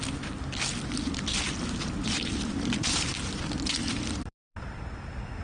via Ovido, Parabiago, Passeggiata autunnale in via Ovidio
passeggiata autunnale via Ovidio (dicembre 2007)
Parabiago Milan, Italy, 15 December 2007, ~16:00